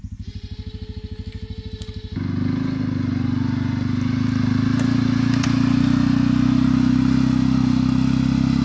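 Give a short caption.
CF Moto Gladiator X450 quad bike's single-cylinder engine.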